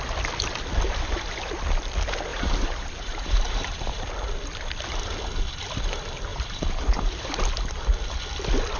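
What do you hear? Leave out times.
Water splashing and trickling in the shallows at the edge of a pebbly lakeshore, around a hooked catfish lying at the waterline. There are irregular low bumps and a few short clicks.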